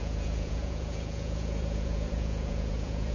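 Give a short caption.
Tour boat's engine running steadily under way, a low drone, with the rush of the wake and wind over it.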